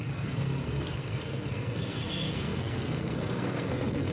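Motorcycle engine running steadily under way in street traffic, a continuous low rumble.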